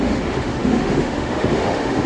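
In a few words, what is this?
freight train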